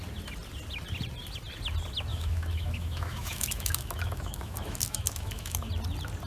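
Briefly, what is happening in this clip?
Ducklings peeping over and over while swimming in a shallow basin of water, many short high calls overlapping, over a steady low hum.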